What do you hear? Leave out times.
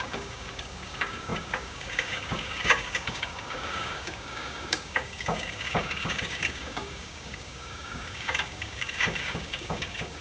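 Hydraulic trolley jack being pumped in slow strokes.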